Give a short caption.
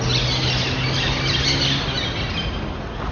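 A pair of orange-chinned parakeets calling in bouts of high, rapid chattering.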